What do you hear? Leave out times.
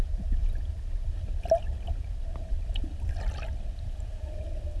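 Underwater sound among bottlenose dolphins: a steady low rumble of water on the camera.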